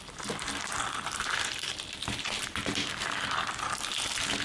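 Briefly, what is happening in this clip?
Hands squishing and pulling apart a food-themed slime, giving a dense run of small sticky crackles and popping clicks. It starts quiet.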